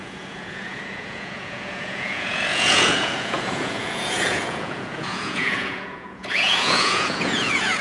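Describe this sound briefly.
Remote-control model cars running on carpet, their motors whining up and down in pitch as they accelerate and slow.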